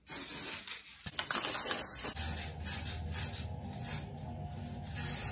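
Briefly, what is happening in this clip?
Aerosol spray-paint can hissing in short bursts, on and off, as red paint goes onto bench grinder housing parts.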